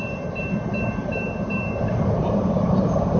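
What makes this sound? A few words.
crossing bell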